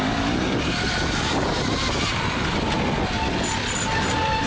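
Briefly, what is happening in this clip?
Dirt bike engine running on a rough single-track trail, its revs rising and falling as the throttle is worked.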